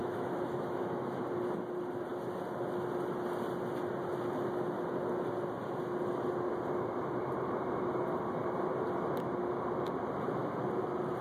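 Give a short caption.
Steady drone of a boat's engine with a constant low hum, mixed with a wash of wind and water noise.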